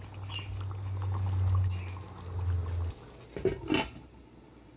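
Beef curry gravy simmering and bubbling in a covered pan, over a steady low hum that stops abruptly about three seconds in. A few sharp knocks follow about a second later as the glass lid is handled.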